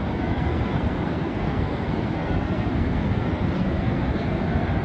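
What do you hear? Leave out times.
Wind rumbling steadily on the microphone over the continuous wash of breaking ocean surf.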